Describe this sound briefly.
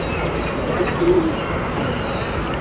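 Outdoor ambience with several birds calling: many short high chirps and, now and then, a low cooing note. Under them runs a steady background noise.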